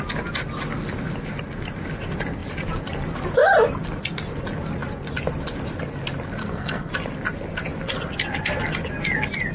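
A piglet chewing noodles from a tray, a steady run of small smacking clicks, with one short squeak about three and a half seconds in.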